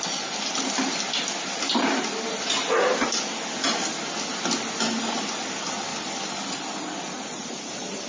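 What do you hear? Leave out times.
Garelu (urad-and-mixed-dal fritters) deep-frying in hot oil in a steel kadai, a steady sizzle.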